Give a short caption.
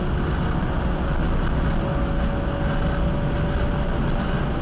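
Modified Ford Focus RS's turbocharged 2.3-litre four-cylinder with an aftermarket Borla exhaust, heard from inside the car at track speed.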